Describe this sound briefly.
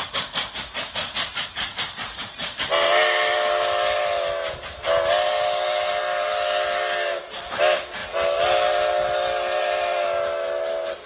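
Denver and Rio Grande Western K-36 coal-burning steam locomotive working past with rapid, regular exhaust chuffs.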